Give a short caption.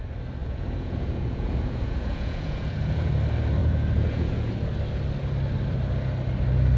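A vehicle engine running with a low, steady hum.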